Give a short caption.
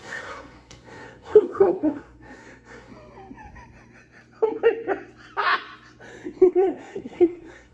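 A man laughing in several short bouts, with a few short knocks between them.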